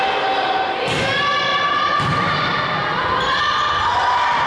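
Volleyball serve and rally: two sharp hits on the ball about a second apart, the first about a second in. Players and spectators shout and cheer throughout.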